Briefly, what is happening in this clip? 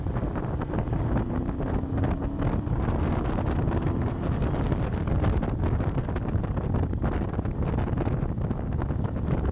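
Steady wind rush on the microphone of a Moto Guzzi Bellagio motorcycle riding at road speed, with the bike's transverse V-twin engine running beneath it.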